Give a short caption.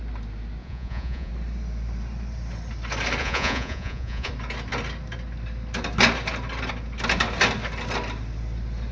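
Hitachi excavator's diesel engine running steadily as its log grapple loads logs onto a truck, with clusters of creaks and knocks from the grapple and the logs.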